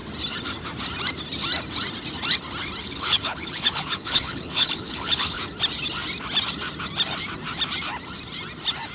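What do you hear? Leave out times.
Little terns calling in a colony: many short, sharp, high-pitched calls overlapping continuously, over a low steady rush.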